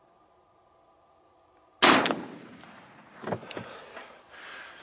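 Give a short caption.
Inland M1 carbine (.30 Carbine) fired one shot at a time.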